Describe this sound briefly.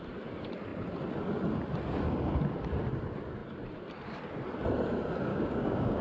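Sea surf washing against rocks below a cliff, with wind buffeting the microphone.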